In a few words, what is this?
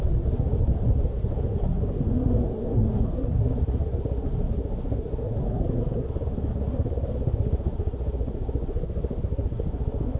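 motorcycle engine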